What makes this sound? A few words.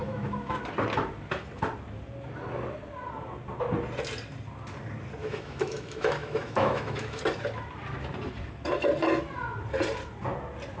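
dishes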